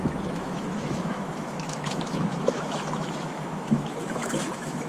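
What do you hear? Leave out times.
Kayak being paddled: water swishing and dripping from the paddle blades, with a few light knocks.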